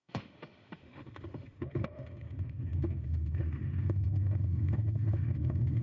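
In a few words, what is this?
engine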